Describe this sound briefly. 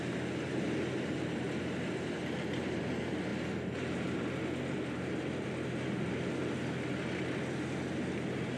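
Yanmar mini excavator's diesel engine running steadily while the machine digs soil.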